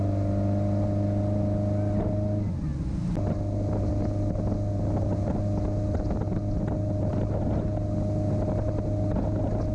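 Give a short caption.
Motorboat engine running steadily at towing speed, a constant drone with wind noise on the microphone and the hiss of the churning wake.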